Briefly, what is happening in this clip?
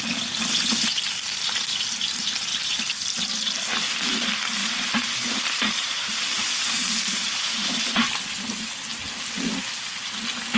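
Sliced onions and green chillies sizzling in hot oil in a large aluminium pot, stirred with a wooden spatula. The sizzle starts suddenly as the onions hit the oil, and the spatula scrapes and knocks against the pot a few times.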